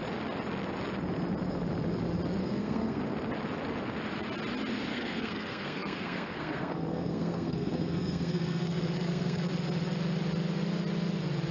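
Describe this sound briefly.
Multirotor FPV drone's motors and propellers, heard from its onboard camera.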